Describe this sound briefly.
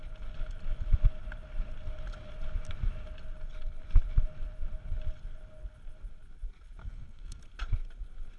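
Mountain bike descending a dirt forest trail, heard from a body-mounted action camera: tyres rumbling and the bike rattling over the rough ground, with sharp knocks from bumps.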